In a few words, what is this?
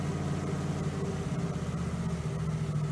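car engine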